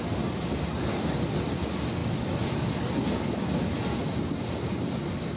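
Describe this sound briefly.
Train hauled by an FS D.445 diesel-electric locomotive pulling out of a station at low speed: a loud, steady rumble of engine and rolling wheels, heard from one of the carriages.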